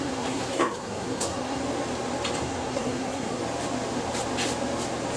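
Steady hum of a woodshop machine motor, with a few light clicks and scrapes over it.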